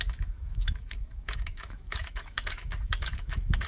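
A rapid, irregular run of sharp metallic clicks and rattles from tool and floor-jack work under a car, over a steady low rumble.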